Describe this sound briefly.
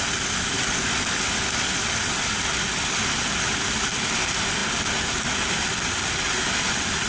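Sparkler firework burning from three points on one stick, giving a steady sizzling hiss with an occasional faint crackle.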